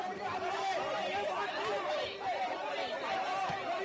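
Many voices shouting and talking over one another at once: a loud, continuous babble from a crowd of people.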